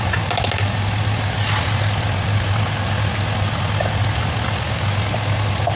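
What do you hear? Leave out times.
Stovetop cooking in a non-stick wok: spatula clicks and knocks against the pan over a steady low hum.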